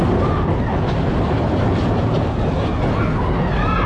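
Big Thunder Mountain Railroad mine train roller coaster running fast along its track: a loud, steady rumble of the wheels on the rails and rushing air, seen from the front car.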